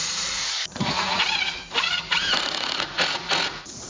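A power drill runs steadily, driving a screw through the packers into the new window frame, and cuts off just under a second in. It is followed by a few seconds of separate short clicks and rattles.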